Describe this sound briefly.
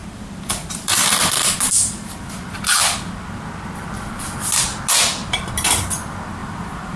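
Adhesive tape being pulled off its roll and pressed onto floral foam bricks: short rips and a few longer, drawn-out pulls, mixed with light clicks and taps of handling.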